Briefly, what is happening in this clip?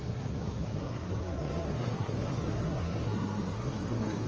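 Steady low rumble of road traffic.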